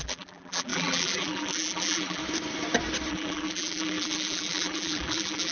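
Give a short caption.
A motor-driven power tool running steadily with a hum and a rough grinding hiss.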